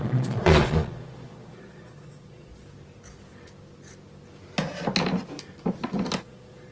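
Handling noise with a sharp knock about half a second in, then a quick run of scissor snips as a rubber canning-jar seal is cut near the end.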